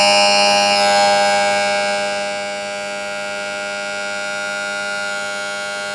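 Honda outboard power trim-and-tilt unit's electric motor and hydraulic pump running, a steady high whine, driving the ram up while the filler cap is left cracked to bleed air from the oil. It is louder for about the first second, then settles to a quieter, even whine.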